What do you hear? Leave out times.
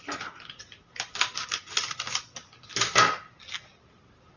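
Face-pack powder and rose water being stirred into a paste in a small glass bowl.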